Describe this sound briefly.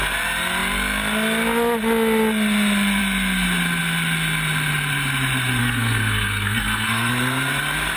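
Onboard sound of a sport motorcycle's engine lapping a race track, its note climbing under throttle and sinking as it slows.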